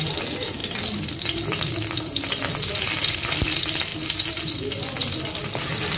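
Fresh curry leaf sprigs sizzling in hot oil in a pan, a steady hiss full of fine crackles.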